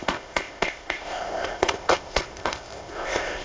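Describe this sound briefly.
Wooden baton striking the spine of a Fox Aruru folding knife, driving its blade through a piece of holm oak.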